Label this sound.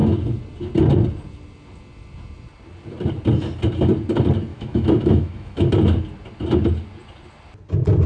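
washing machine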